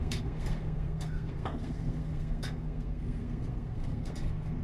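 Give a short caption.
Steady low rumble inside an enclosed cable car cabin travelling along its cable, with a faint pulsing hum and scattered clicks and rattles from the cabin.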